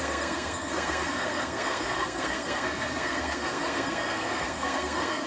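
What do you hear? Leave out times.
Hand-held butane gas torch on a canister burning with a steady rushing hiss as its flame heats the motorcycle frame.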